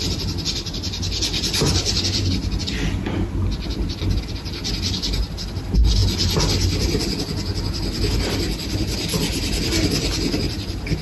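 Graphite pencil scratching faintly on paper in small, overlapping oval strokes, with a single soft thump about five and a half seconds in.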